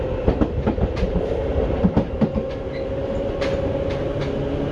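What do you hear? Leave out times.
Seibu 2000 series electric train in motion, heard from inside the car: a steady rumble with a traction-motor whine that climbs slowly in pitch as the train gains speed.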